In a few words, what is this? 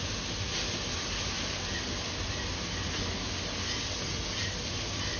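sizzling pan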